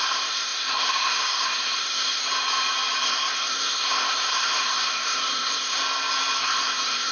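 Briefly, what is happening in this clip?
Drill motor running steadily at slow speed, spinning an engine valve against its seat through a homemade hose coupling to lap it in with grinding compound.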